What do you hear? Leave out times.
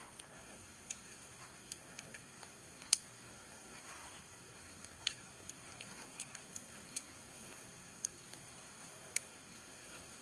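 A person eating: a metal spoon clicks sharply against the bowl and plate now and then, between quiet chewing.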